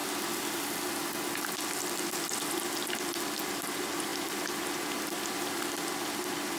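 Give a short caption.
Chickpea burger patties shallow-frying in hot oil in a skillet: a steady sizzle with scattered pops and crackles, over a steady low hum.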